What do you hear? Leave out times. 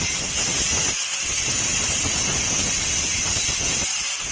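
Electric angle grinder with a grinding disc grinding the steel of an adjustable wrench held in a bench vise: a steady, high, hissing whine of disc on metal.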